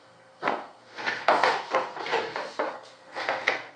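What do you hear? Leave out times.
Paste wax being rubbed by hand onto a composite wing mold.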